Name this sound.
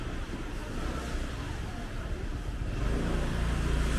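motor vehicle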